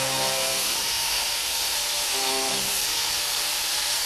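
Seco Super Turbo square shoulder milling cutter plunging into a metal block on a CNC machine: a steady hiss, with short stretches of steady tones near the start and again about halfway through.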